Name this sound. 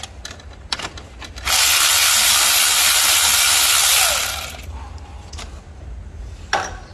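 power tool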